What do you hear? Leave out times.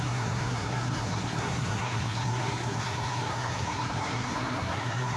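A machine motor running steadily with a low hum and a fast, even, light ticking over it, like an engine at idle.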